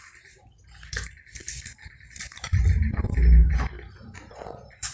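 Wet chewing and sucking sounds of a person eating chicken feet by hand, with scattered small lip smacks and clicks.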